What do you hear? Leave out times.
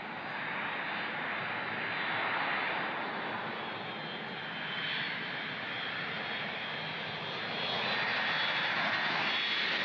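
Boeing C-17 Globemaster III's four Pratt & Whitney F117 turbofans on landing approach, passing low overhead.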